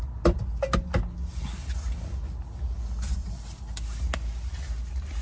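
Low steady rumble inside a parked car, with a few sharp clicks and knocks from a drink can and other things being handled, the loudest about half a second in.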